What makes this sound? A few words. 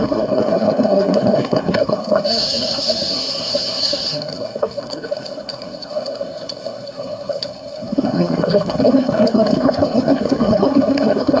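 scuba regulator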